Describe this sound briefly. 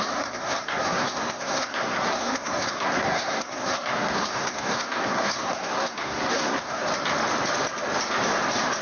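Crimped wire mesh weaving machine running, a loud, continuous, rapid mechanical clatter as its loom beats steel wire into mesh.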